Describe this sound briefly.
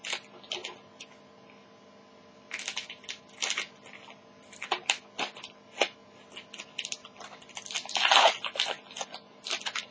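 Foil trading-card pack wrapper crinkling and crackling in irregular clusters as it is cut open with scissors and pulled apart.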